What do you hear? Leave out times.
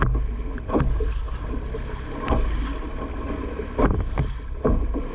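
Fast river water rushing and churning around a kayak running rapids, with wind buffeting the microphone and many short slaps of water against the hull and paddle.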